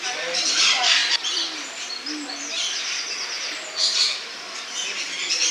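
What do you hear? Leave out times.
Lorikeets chattering and screeching, many high calls overlapping.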